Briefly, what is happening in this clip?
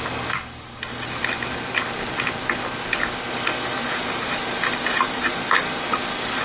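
Small metallic clicks and taps from a screwdriver and a retaining clip being worked into place inside a grid-tie inverter's aluminium case.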